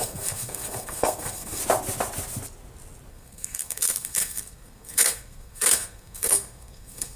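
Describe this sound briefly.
A cloth rubbing over the metal face of a satellite dish in quick back-and-forth strokes, scrubbing off its chrome paint. After a pause, about six short, sharp tearing sounds, louder than the rubbing: adhesive aluminium tape being pulled off its roll.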